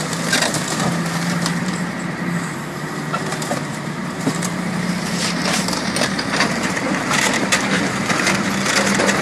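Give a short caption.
A heavy tracked machine's steel crawler track rolling over a sedan and crushing it: many sharp cracks and crunches of the car body and glass giving way, over the steady hum of the machine's diesel engine.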